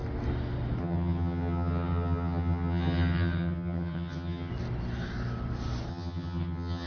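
Steady low machine hum in the background, with a brief louder hiss about three seconds in.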